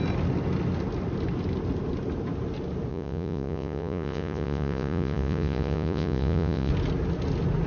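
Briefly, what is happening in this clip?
Automatic car wash heard from inside the car's cabin: a steady rumble of water spray and wash equipment working over the body and windshield, with thin steady tones coming and going.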